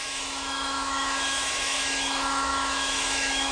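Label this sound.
electric motor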